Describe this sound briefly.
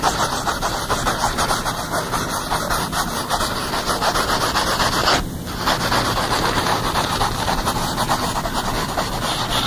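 Wooden graphite pencil scratching rapidly back and forth on drawing paper, shading in quick strokes.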